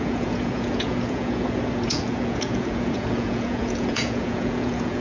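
A person eating spaghetti close to the microphone: quiet chewing and mouth sounds, with a few short sharp clicks, the two loudest about two and four seconds in. A steady low hum runs underneath.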